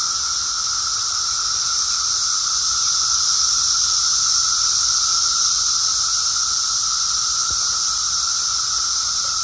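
Chorus of Brood X 17-year periodical cicadas: a steady, high-pitched drone that swells slightly and eases again.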